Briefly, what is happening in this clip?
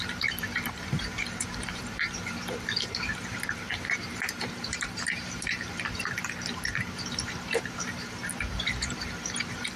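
A cat eating wet pâté cat food.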